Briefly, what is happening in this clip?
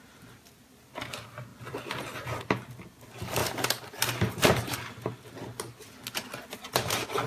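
Loose wires of a stripped Subaru engine wiring harness being handled, pulled apart and sorted by hand, rustling, scraping on the concrete floor and clicking irregularly.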